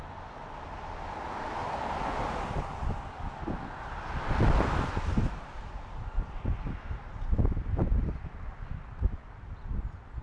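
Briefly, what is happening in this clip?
A road vehicle passing close by.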